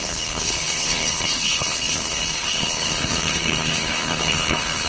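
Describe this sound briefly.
TIG welding arc buzzing steadily as it is run over an aluminum transmission casting without filler, to boil gas bubbles out of the metal.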